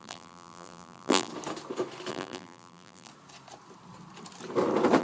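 Handling noise as a gloved hand prods and rubs thick oil sludge inside an engine rocker cover: scattered small clicks and rubbing, with a sharp louder sound about a second in and a louder stretch of rubbing near the end.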